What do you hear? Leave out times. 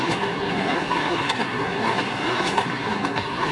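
Railroad motorcar running along jointed track, heard from inside its cab: the engine drones steadily while the wheels click irregularly over the rail joints.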